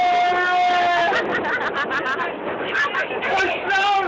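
Loud voices: one long held high note that drops off about a second in, then excited overlapping talk and shouting.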